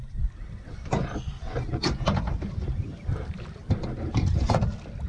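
Wind buffeting the microphone in an uneven low rumble, with water slapping against a small boat's hull and scattered sharp knocks.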